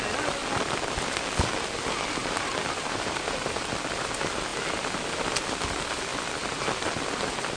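Steady heavy rain, with two sharp knocks standing out above it, one about one and a half seconds in and one near the end.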